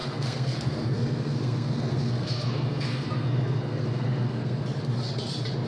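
Steady loud drone of a commercial kitchen, the hum of exhaust hood fans and gas burners, with a few short clatters on top.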